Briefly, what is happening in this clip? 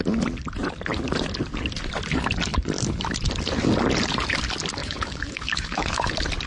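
Dozens of live catfish thrashing and wriggling against each other in shallow muddy water.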